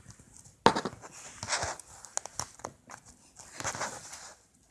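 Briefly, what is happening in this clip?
Pink glitter slime being squeezed and pressed by hand, making wet squishing and crackling pops in irregular bursts.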